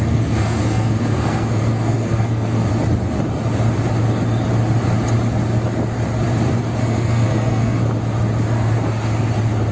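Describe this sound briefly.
Steady engine and tyre noise of a car cruising at speed on a highway, with a constant low hum.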